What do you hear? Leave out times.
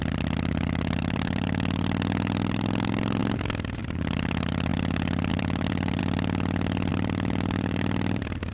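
Harley-Davidson Forty-Eight's air-cooled 1200 cc V-twin with Vance & Hines exhaust, under way: the engine note climbs, broken by several brief dips as the throttle closes, as at gear changes.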